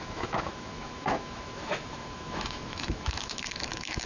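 Foil wrapper of a Fleer hockey card pack crinkling in the hands as it is handled and opened, starting about three seconds in, after a few scattered light clicks.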